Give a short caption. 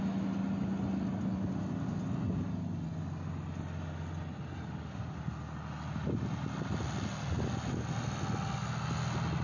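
John Deere 3140 tractor's six-cylinder diesel engine working steadily under load while pulling a three-furrow reversible plough through the soil.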